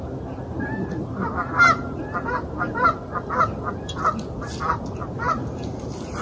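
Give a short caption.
Waterfowl calling over the water.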